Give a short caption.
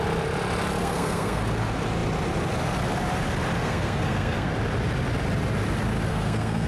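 Street traffic: double-decker buses and cars running and passing close by, with a steady low engine drone.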